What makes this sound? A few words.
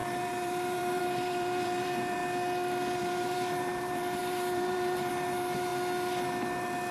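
vacuum cleaner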